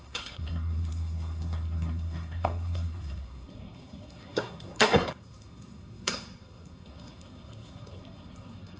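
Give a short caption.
Metal knocks and clanks as a gallon can of primer is pried open with a hammer and tool.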